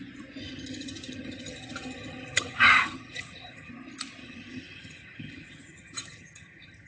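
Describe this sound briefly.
Close-up chewing and crunching of fresh fruit.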